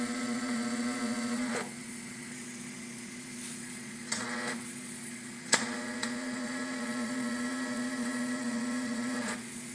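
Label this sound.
TIG welder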